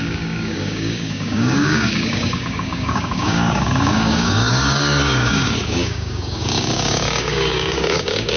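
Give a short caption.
Yamaha PW80 small two-stroke dirt bike engine being ridden, revving up and down again and again, its pitch rising and falling with the throttle and its loudness swelling and fading as the bike moves about.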